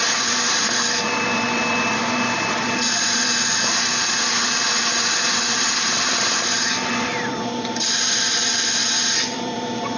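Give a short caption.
Handheld plasma cutter cutting steel plate: a loud, steady hiss of the arc and air.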